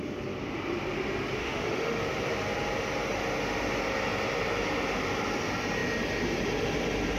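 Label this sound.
electric locomotive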